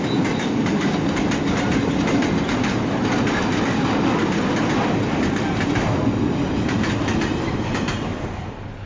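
Freight train wagons, tank cars and then open high-sided wagons, rolling past with a steady clickety-clack of wheels over the rail joints. The noise drops away near the end as the last wagon goes by.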